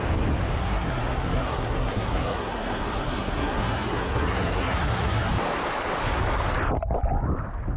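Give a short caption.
Small sea waves breaking and washing around a wader in rocky shallows, with heavy wind buffeting the microphone.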